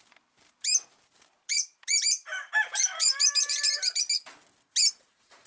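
Lovebirds giving shrill, repeated high chirps in quick runs. About halfway through, a rooster crows once with a drawn-out, held call.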